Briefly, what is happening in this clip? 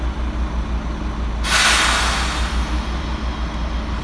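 ICE 3 high-speed train standing at the platform with a steady low hum.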